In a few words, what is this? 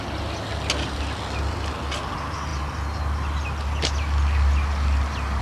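outdoor ambience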